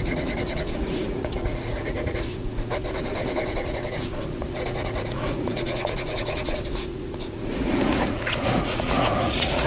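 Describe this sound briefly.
Colored pencil scratching across paper in short repeated strokes as a brown pencil shades in an area, with a few light ticks of the pencil tip.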